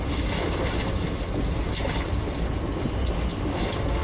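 Steady low rumble of a moving passenger train carriage, with a few scattered light clicks and rattles.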